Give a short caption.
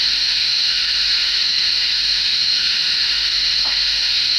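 Recorded steam-locomotive hiss played by the DCC sound decoder of a Fleischmann BR 044 N-gauge model standing still.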